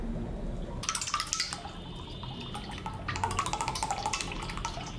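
Cooking oil poured from a plastic bottle into a heated kadai, glugging and splashing in two spells, the second longer.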